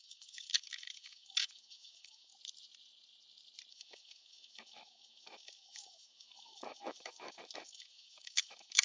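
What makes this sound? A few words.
soldering work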